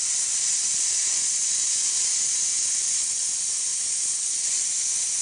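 Hypertherm Powermax 30 XP plasma cutter trimming a steel patch piece freehand: a steady, unbroken high-pitched hiss of the air-plasma arc.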